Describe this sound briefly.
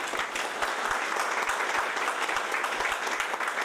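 A roomful of people applauding with dense hand claps.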